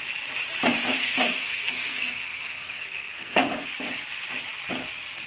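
Spice masala frying in hot mustard oil in a kadai, sizzling steadily while a spatula stirs it. A few sharper scrapes of the spatula against the pan stand out, the loudest about three seconds in.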